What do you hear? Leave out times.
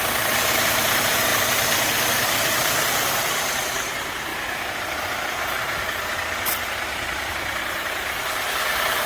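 Diesel engine of a Freightliner 122SD dump truck idling steadily, its level dipping slightly a couple of times.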